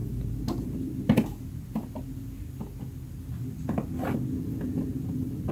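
Hands handling a cardboard box against a wall: scattered light taps, knocks and rustles, the sharpest knock about a second in, over a faint low hum.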